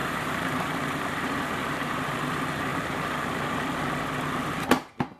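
Food processor motor running steadily as it grinds ground meat together with processed onion and herbs, then cutting off abruptly about four and a half seconds in. A sharp click and a few lighter knocks follow.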